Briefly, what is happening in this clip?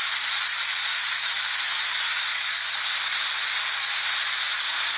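Tornado winds rushing past as a loud, steady hiss that never lets up, heard through a phone microphone.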